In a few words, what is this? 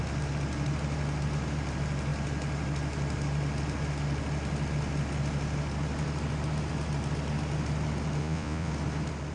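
diesel engine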